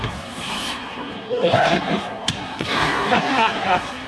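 A climber comes off an indoor bouldering wall and lands on a thick crash mat with a thud, among shouts and voices.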